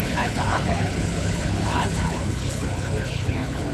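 Murmur of diners' voices over the steady low rumble of a motor vehicle's engine on the road beside the seating area.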